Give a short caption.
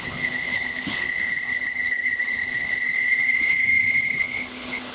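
Steam locomotive standing with steam hissing steadily under a low steady hum.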